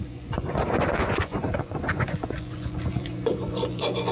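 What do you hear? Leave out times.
Handling noise from a phone being moved and rubbed against a hand or fabric close to its microphone: irregular scraping and rubbing with small clicks, over a steady low electrical hum.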